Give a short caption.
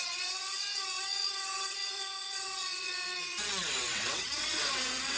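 Hand-held rotary tool with a cutoff wheel grinding through old steel engine control cables, a steady high whine with sparks flying.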